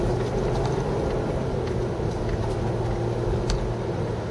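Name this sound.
wind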